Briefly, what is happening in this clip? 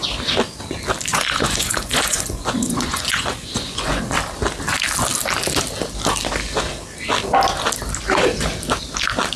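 Close-miked sounds of a person eating rice and curry by hand: chewing and biting mouthfuls, many short irregular wet clicks, with fingers working rice on a steel plate.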